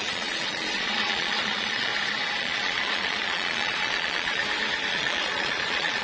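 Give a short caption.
Band sawmill running steadily with a constant machine hum and whine.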